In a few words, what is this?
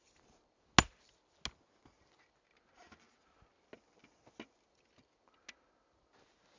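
sledgehammer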